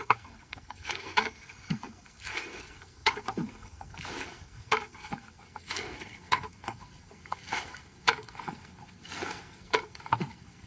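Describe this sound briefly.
Muddy water being bailed out of a shallow ditch with a plastic bucket.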